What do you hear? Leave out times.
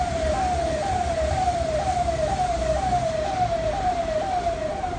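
Siren with a fast, even warble.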